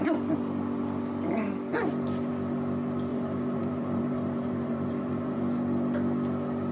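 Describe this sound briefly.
Puppy yipping.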